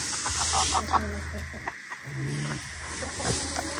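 Chickens clucking quietly in a poultry pen, with a scattering of short, soft calls.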